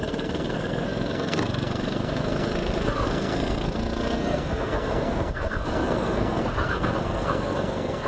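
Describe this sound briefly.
Go-kart engine running at racing speed, heard from the driver's seat with the steady rush of wind and road noise.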